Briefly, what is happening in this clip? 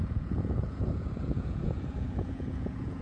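Stadler Regio-Shuttle RS1 diesel railcar rolling past at low speed, its diesel engine running with a low rumble over the sound of the wheels on the track.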